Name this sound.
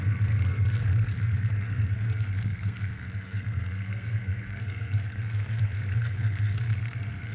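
snowmobile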